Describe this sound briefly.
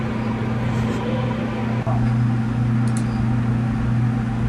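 A steady low hum with a light hiss, holding even throughout.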